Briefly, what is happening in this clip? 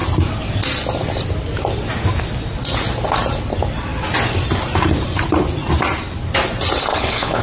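Dried rhizome slices being pushed by hand into a plastic jar of dried herbs and seeds, with irregular small clicks and knocks as the hard pieces strike each other and the jar, and some rustling.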